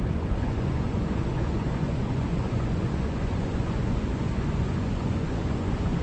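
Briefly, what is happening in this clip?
Small waterfall cascading over rocks into a pool: a steady, even rush of water.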